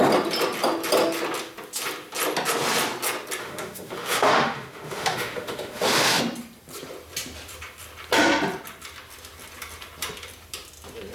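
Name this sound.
ratchet wrench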